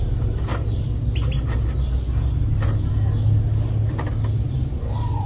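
Caged Java sparrows making a handful of short sharp clicks and faint chirps, scattered irregularly, over a steady low hum.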